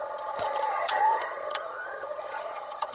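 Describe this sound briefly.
Steel bar clamps being set on a wooden tray: scattered sharp clicks and knocks as the clamp jaws are slid and snapped into place, four or five of them standing out.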